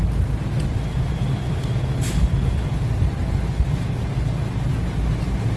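A steady low background rumble, with a few light clicks from eating by hand off a steel plate.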